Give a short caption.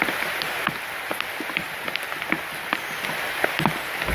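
Steady hiss of heavy rain, with irregular sharp taps of raindrops striking close by, a few of them much louder than the rest.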